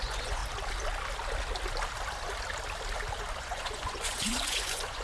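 Steady rushing outdoor ambience like a flowing stream, with a brief rustle about four seconds in.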